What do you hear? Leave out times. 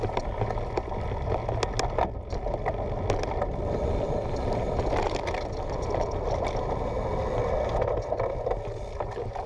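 Mountain bike riding fast on a dirt forest trail: a continuous rumble of tyres rolling over earth and leaves, mixed with wind buffeting the microphone, and a few sharp rattles from the bike.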